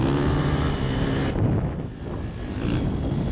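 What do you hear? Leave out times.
Honda four-stroke single-cylinder dirt bike engine under way, revving up and down through the gears, heard up close from the rider's helmet.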